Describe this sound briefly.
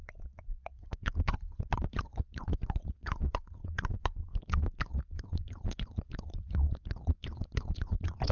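Wet mouth sounds made right on a handheld recorder's microphones: rapid lip smacks, tongue clicks and licking of the mic, a dense patter of sharp clicks with heavy low thumps where the lips touch the capsules.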